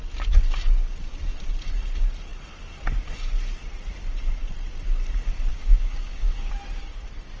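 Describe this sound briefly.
Mountain bike descending rough forest singletrack at speed. Wind buffets the bike-mounted camera's microphone in a steady rumble, under scattered knocks and rattles from the bike over the bumpy ground.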